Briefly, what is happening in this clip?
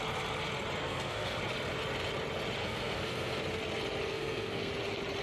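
John Deere sugarcane harvester running steadily while its elevator loads chopped cane into a wagon pulled alongside, with a steady machine rumble.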